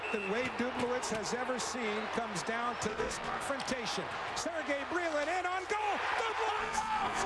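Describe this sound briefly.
Hockey arena crowd cheering and yelling after a shootout goal.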